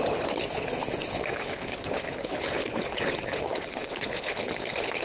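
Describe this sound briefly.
Mitsubishi Pinin's tyre crunching over loose riverbed stones.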